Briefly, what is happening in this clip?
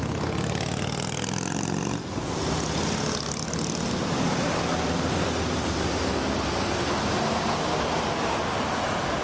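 Steady street traffic noise.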